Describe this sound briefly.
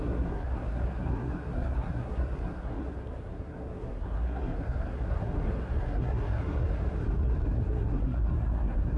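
A car driving, with a steady low rumble of engine and road noise.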